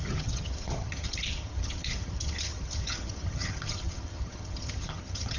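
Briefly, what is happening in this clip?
Silicone spatula pressing and smearing a block of cream cheese against a glass mixing bowl to soften it: a string of irregular, sticky scraping strokes.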